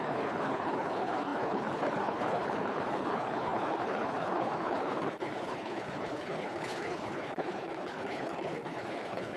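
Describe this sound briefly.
River water rushing steadily.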